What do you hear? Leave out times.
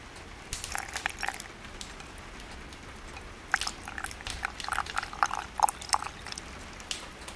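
Wood-burning stove fire crackling, with irregular clusters of sharp pops and snaps, over a steady low background of rain and wind.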